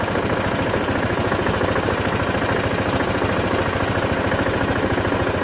Niederrieden, Deutschland - Fendt Dieselross
recorded a Fendt Diesel Ross Tractor
Niederrieden, Germany